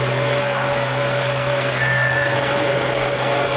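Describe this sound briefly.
Engine lathe running, its boring tool cutting inside a copper-alloy ring: a steady motor hum with a constant whine.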